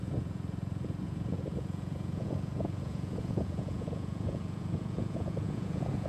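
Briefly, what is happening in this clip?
KTM Duke motorcycle's single-cylinder engine running steadily while riding at town speed, with wind and road noise.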